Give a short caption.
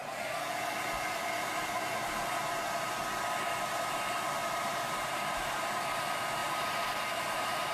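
Handheld hair dryer switched on and running steadily: a constant rush of air with a faint steady whine on top, drying a layer of chalk paste on a metal sign.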